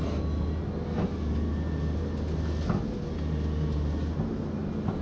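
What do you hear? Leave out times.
Volvo excavator's diesel engine running steadily under hydraulic load, heard from on the machine, while the arm pushes over and rips out citrus trees.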